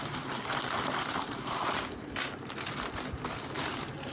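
Clear plastic packaging bag crinkling in irregular bursts as it is handled and opened to take out a garment.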